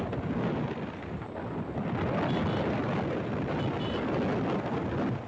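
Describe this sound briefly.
Wind buffeting the microphone of a moving motorcycle, a loud, rough rumble with the bike's road and engine noise underneath.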